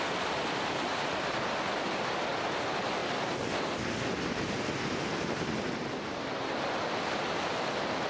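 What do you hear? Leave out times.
Steady rushing wind noise over the microphone of a camera mounted on a moving motorcycle, with the bike's engine faintly audible underneath.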